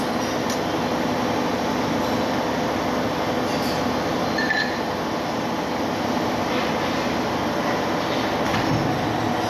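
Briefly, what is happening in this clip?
Hydraulic press power unit running steadily with a low hum, as steel sprocket blanks are handled in the die, with a few sharp metal clinks.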